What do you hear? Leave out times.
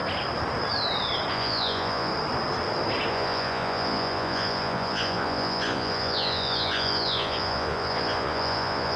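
Outdoor nature ambience.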